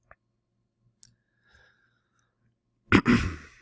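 A man clears his throat once, about three seconds in, a sharp start trailing off within a second. Before it, only a few faint clicks.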